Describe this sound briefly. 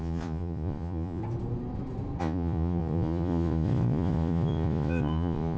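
Interior running sound of a 1950 Nippon Sharyo Series 202 resistor-controlled tram pulling away from a stop: the traction motor whine rises in pitch as it gathers speed, over a low rumble of the running gear. A few sharp clicks break through.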